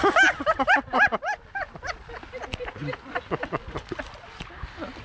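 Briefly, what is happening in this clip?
Water splashing and the plastic skin of an inflatable water-walking ball rustling and clicking as the person inside stumbles and goes down on her hands and knees.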